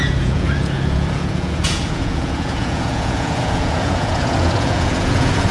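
Small mini pickup truck's engine running at low speed as it drives up and pulls in close, with a short hiss about two seconds in.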